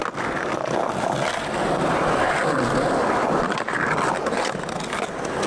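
Skateboard rolling on concrete: a steady rough rush from the wheels, broken several times by sharp clacks of the board against the ground.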